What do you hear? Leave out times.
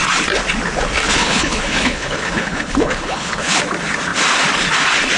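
Cord being wound and pulled tight around wooden canoe paddle shafts, with faint rustling and scraping and a few small, sharp clicks and knocks of wood.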